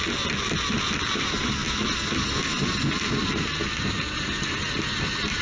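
Homemade remote-control tracked car with bicycle-chain tracks driving on a hard floor: its DC motors run and the chain tracks clatter in a steady, dense rattle.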